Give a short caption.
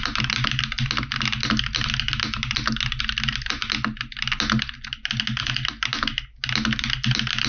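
Typing on a NuPhy Gem80 mechanical keyboard as a sound test, a rapid run of key clacks.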